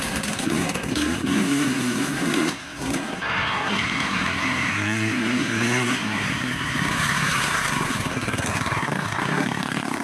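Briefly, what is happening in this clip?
Enduro dirt bike engines revving hard on rocky trail sections, their pitch rising and falling over and over as the riders work the throttle, with short drops between bursts.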